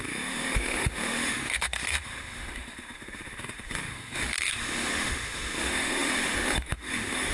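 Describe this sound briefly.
Off-road dirt bike engine revving up and down as it rides rough single track, with frequent sharp knocks and scrapes from the bike hitting rocks and brush.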